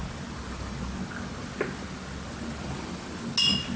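A single sharp clink with a short ring, about three and a half seconds in, as a paintbrush is put down against a hard container; a faint tick comes about two seconds in.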